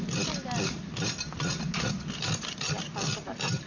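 Rhythmic scraping strokes, about two or three a second, as the crocodile's skin is scraped clean on banana leaves.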